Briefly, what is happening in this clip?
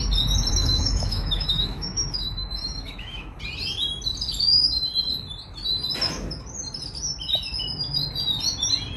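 Domestic canaries singing: a dense, unbroken run of rapid high trills and twittering chirps.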